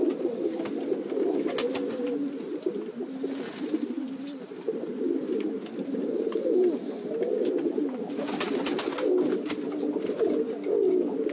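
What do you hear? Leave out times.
A flock of domestic pigeons cooing continuously, many calls overlapping into a steady low warble, with a few short clicks now and then.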